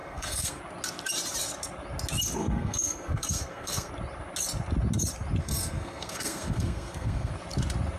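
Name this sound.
bangles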